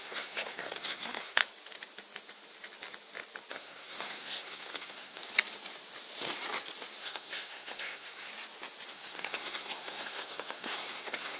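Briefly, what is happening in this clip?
Sheets of origami paper being folded and handled close up.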